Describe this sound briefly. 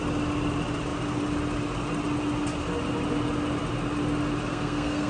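Steady hum of a quiet casino floor: ventilation and machine noise with one constant low tone running through it, and a few faint ticks.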